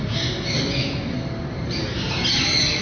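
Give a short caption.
Birds calling over and over, a dense run of harsh squawks and chirps that keeps going throughout, with a faint murmur of voices beneath.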